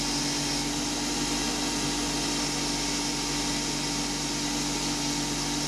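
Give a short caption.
Small CNC lathe running steadily while it turns and grooves a Delrin part.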